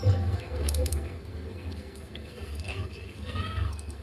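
Shikari Valino 1000 spinning reel being handled: a few light clicks about a second in, then the handle is cranked and the rotor spins with a short rising whir near the end.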